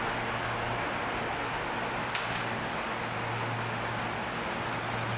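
Tobu Railway electric train, a steady low hum with running noise, and a single short click a little before the middle.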